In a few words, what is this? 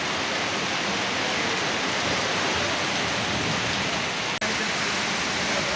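rain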